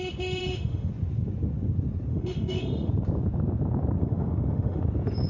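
A vehicle horn beeps twice in quick succession just after the start and twice more, shorter and fainter, about two and a half seconds in, over the steady low rumble of a moving vehicle and wind.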